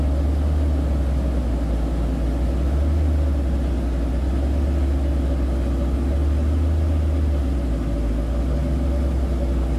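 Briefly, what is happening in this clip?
Heavy diesel engine running steadily at low revs, a deep constant hum with no revving.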